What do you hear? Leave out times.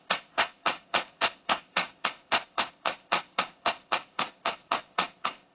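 A hammer tapping a metal pin down into a mobility scooter's tiller knuckle.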